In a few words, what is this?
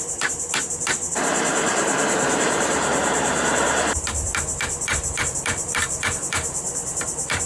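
hammer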